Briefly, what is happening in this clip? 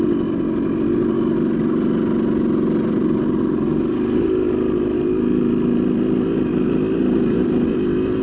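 KTM two-stroke dirt bike engine running under load on the trail, revving up and down with the throttle.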